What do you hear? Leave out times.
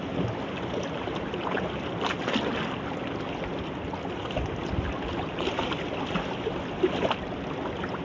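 Steady rushing of river water.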